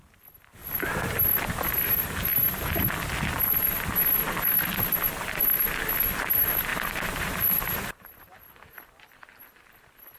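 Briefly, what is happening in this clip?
Mountain bike tyres crunching and rattling over a loose, rocky gravel track in uneven crackles.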